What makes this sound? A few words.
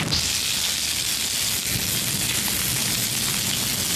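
fire hose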